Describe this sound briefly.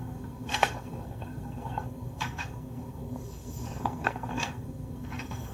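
Hand-cranked plastic yarn ball winder turning as yarn winds onto its spindle: faint rubbing with scattered light clicks and taps.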